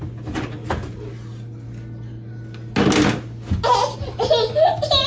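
A loud, brief clattering knock about two and a half seconds in, after faint knocking. Then a baby begins fussing in short wavering cries, starting to cry.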